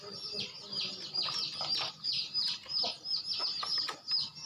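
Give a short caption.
Birds chirping.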